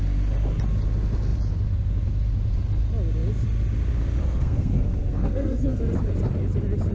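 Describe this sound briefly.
Motorcycle engine running steadily under way, a loud low drone.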